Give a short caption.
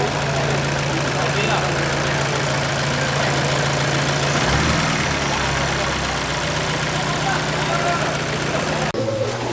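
Turbocharged Honda K-series four-cylinder idling steadily.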